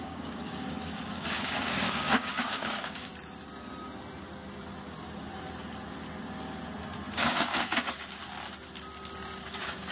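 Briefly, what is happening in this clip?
Forestry mulcher on a compact track loader shredding a mesquite tree and brush, the diesel engine running steadily under load.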